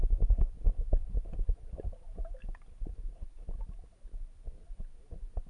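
Muffled underwater sound from a submerged action camera: a low rumble of moving water against the housing, with many quick clicks and knocks.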